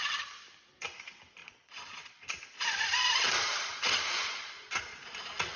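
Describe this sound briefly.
Cordless power driver with a socket running bolts down into a Honda D16 engine block in several short bursts, with sharp clicks among them.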